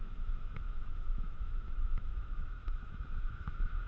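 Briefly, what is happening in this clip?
Wind rushing over the camera microphone and road noise from a mountain bike rolling fast down asphalt.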